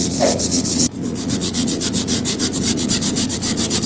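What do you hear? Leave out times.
Graphite pencil scratching and hatching on drawing paper, with soft brush-blending strokes, in a string of cut-together takes.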